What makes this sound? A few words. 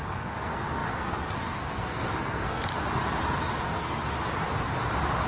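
turboprop airliner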